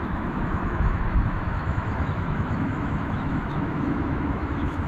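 River water running steadily over stones in a shallow riffle, an even rushing hiss.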